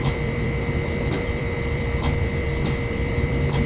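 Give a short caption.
About six faint, irregularly spaced clicks from a stylus tapping a tablet screen while handwriting a note, over a faint steady hum.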